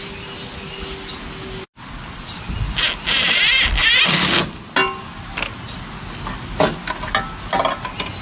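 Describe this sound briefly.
Small clicks and knocks of plastic and metal parts being handled and fitted as a snowblower's bracket and engine cover go back on, with crickets chirping steadily.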